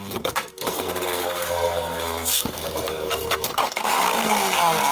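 Two Beyblade Burst tops, Dynamite Belial against Guilty Longinus, spinning in a clear plastic stadium: a continuous whirring scrape of their tips on the plastic, broken by a few sharp clacks. Near the end the whine slides down in pitch as the tops slow.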